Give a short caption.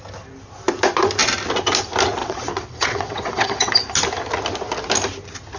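Hand-cranked die-cutting machine being cranked, rolling a sandwich of cutting plates with a scalloped-oval metal die through its rollers.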